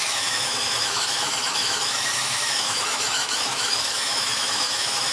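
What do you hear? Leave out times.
Cordless drill running continuously under load, its long bit boring down through wood. It makes a steady high whine that wavers a little in pitch.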